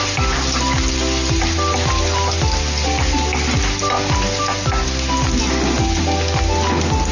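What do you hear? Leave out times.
Chopped onions sizzling in hot oil in a wok, stirred with a wooden spatula that scrapes and knocks against the pan now and then.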